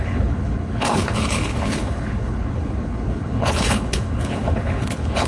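A knife spine scraped hard down a ferrocerium (ferro) rod to throw sparks: three short, sharp scrapes about two and a half seconds apart, the last the loudest.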